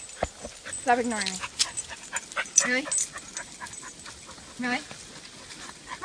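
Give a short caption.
Footsteps crunching on a gravel trail, with several short wordless calls and whistles to the dogs.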